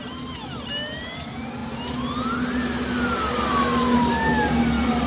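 A siren wailing over road traffic noise. It opens with a few short falling whoops, then one long tone rises in pitch for about two seconds and falls slowly, while the traffic noise grows louder.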